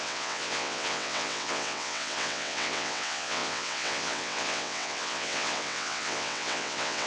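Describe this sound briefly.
Steady heavy rain falling, a dense hiss of drops.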